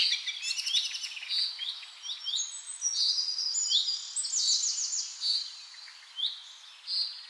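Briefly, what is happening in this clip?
Small songbirds chirping and twittering, with many short calls overlapping and quick runs of rapid chirps, from a stock birdsong recording.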